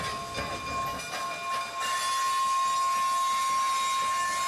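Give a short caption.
Canadian Pacific 2317, a 4-6-2 steam locomotive, moving slowly with its wheels squealing against the rails on the curve.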